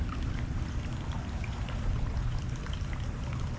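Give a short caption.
Wind rumbling on the camera microphone over water lapping and sloshing against the small boat's hull.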